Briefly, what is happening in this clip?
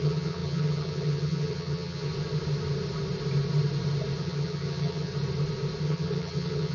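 Steady, unbroken low mechanical hum with several constant tones over a rushing noise, from the fish tank's water circulation system.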